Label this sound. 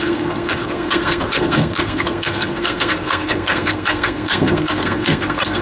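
grater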